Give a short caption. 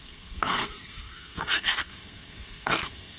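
Knife cutting through grapes and tapping a plastic cutting board.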